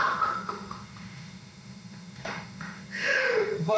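An actor's loud declamation breaks off and fades in the first second, leaving a pause with a short sound about two and a half seconds in. A voice comes back about three seconds in and swells into loud speech again at the end.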